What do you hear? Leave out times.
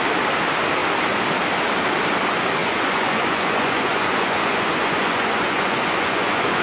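Shallow stream rushing and rippling over rocks in a steady wash of water noise.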